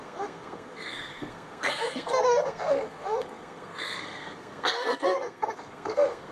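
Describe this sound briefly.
A baby laughing in several bursts of high-pitched belly laughs, with breathy pauses between them.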